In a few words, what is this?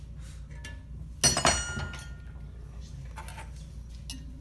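metal tools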